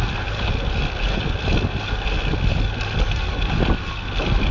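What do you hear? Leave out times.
Steady wind rumble on the microphone of a camera carried on a moving bicycle, swelling and easing slightly with small gusts.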